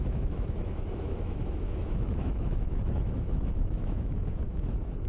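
Wind rushing over the camera microphone on a Sym MaxSym 400 maxi-scooter at highway speed, with the low rumble of the ride underneath, steady throughout.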